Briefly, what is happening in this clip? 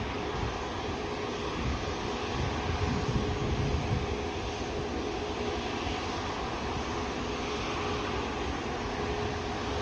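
Four jet engines of an Airbus A380 running at taxi power.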